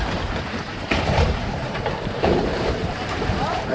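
Wind buffeting the microphone over water sloshing against a small boat's hull on choppy sea, with two sharper knocks about one and two and a half seconds in.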